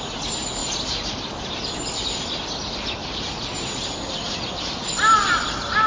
대한민국 서울특별시 서초구 잠원동 85 - Sinbanpo Apt, A Flock of Birds
Sinbanpo Apt, a flock of birds making noise
신반포아파트, 나무 위의 새떼들